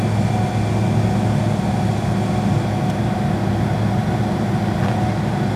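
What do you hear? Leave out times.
Boeing 767's General Electric CF6 turbofan engines at low power, heard from inside the cabin as a steady low hum.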